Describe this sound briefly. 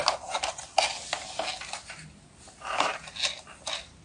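Fingers handling a hard plastic toy tractor.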